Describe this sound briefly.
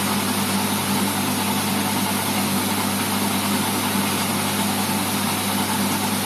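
Reef aquarium equipment running: a steady low hum with an even hiss over it, unchanging throughout.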